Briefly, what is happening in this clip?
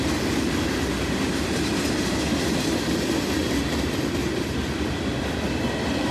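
Freight train cars rolling steadily past on the rails: a continuous rumble of wheels on track, with faint steady high tones from the wheels.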